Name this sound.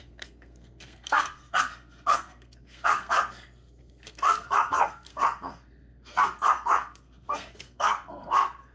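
dog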